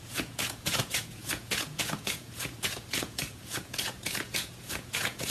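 A deck of large tarot cards being shuffled hand to hand: a quick, even run of soft card slaps, about four a second.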